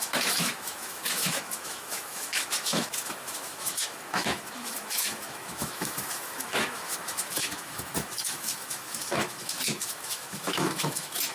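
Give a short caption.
Irregular wooden knocks and clatter as a homemade plywood folding table is folded up and its frame is moved about.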